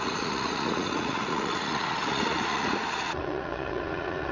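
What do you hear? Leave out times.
Kubota farm tractor's diesel engine running steadily under load as it pulls a disc plough through wet mud.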